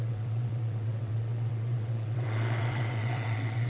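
A steady low hum of room tone. About two seconds in comes one soft breath, lasting under two seconds, close to a lapel microphone.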